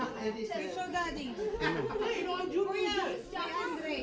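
Several people talking over one another in a room, an indistinct mix of men's, women's and children's voices.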